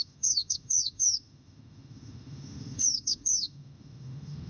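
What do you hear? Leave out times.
Pleci buxtoni white-eye double call.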